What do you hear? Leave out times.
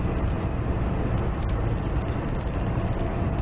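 Truck's diesel engine running, heard from inside the cab as a low, steady drone that shifts in pitch.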